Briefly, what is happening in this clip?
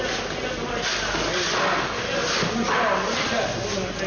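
Busy fish-market crowd: many overlapping voices of vendors and shoppers talking at once, with a few short noisy bursts through the chatter.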